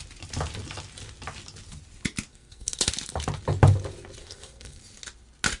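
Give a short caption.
Blocks of charcoal-dyed gym chalk crushed and crumbled by hand in a bowl: dry crunching and powdery crumbling in bursts, with a few sharp snaps as pieces break.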